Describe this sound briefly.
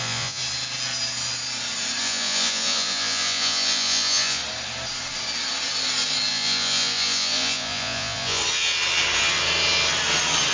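Table saw running and cutting plywood, a steady high whine with a rasping cut.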